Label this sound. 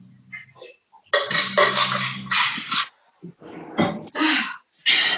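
voices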